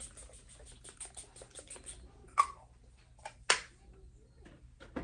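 A fragrance bottle being handled and sprayed: faint small handling ticks, then a few short, sudden spritz-like sounds, the loudest about two and a half and three and a half seconds in.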